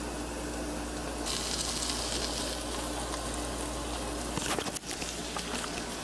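Sliced carrots and snap peas sizzling as they fry in oil in a pot, the hiss swelling a little for about a second early on. A short clatter about three-quarters of the way through.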